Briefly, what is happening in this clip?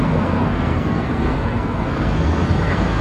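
Street traffic with the diesel engine of a Wright Gemini 2 double-decker bus.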